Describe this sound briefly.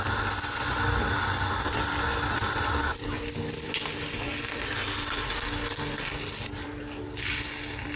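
An egg and oyster mushroom omelette frying in a pan.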